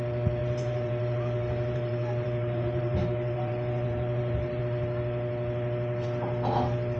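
Steady electrical hum made of several fixed low tones, with a few faint scattered clicks.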